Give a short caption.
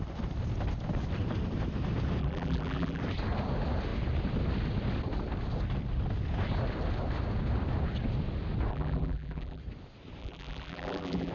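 Wind buffeting the camera microphone over the rush of water under a slalom windsurf board planing across chop.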